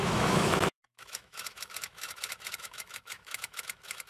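A second of outdoor street noise cuts off abruptly. Then comes a quick run of sharp typewriter-like key clicks, about six a second, for some three seconds, which stops near the end.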